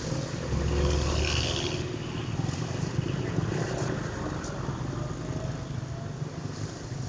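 Street traffic going past: engine hum with a slowly gliding pitch, loudest about a second in and fading away afterwards.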